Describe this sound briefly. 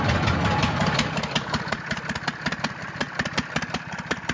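Zetor diesel tractor engine idling with an even, rhythmic clatter.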